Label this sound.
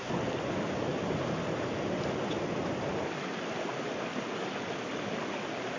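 stream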